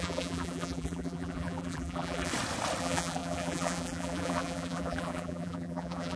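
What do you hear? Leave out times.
Feet wading and sloshing through shallow seawater, with wind buffeting the microphone.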